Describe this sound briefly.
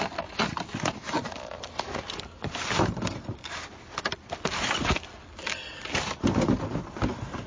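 Cardboard shoe boxes being crushed flat under boat shoes: repeated, irregular crunches and crackles of folding, tearing cardboard.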